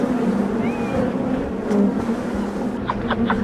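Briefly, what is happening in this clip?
Splashing in river water as a man jumps in and thrashes about.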